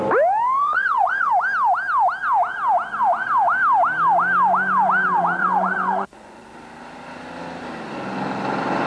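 Police car siren winding up, then yelping: fast, even sweeps that each fall in pitch, about three a second. It cuts off suddenly about two-thirds of the way through, leaving a quieter noise that slowly grows louder.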